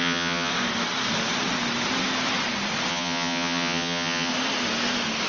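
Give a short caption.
Light super stock pulling tractor's turbocharged diesel engine at full power, dragging the weight sled.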